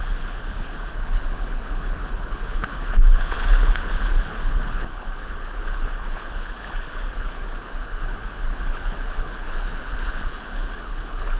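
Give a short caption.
Whitewater rapids rushing steadily around a kayak as it is paddled through.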